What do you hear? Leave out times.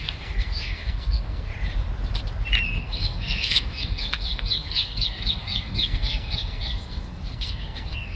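Small birds calling and singing.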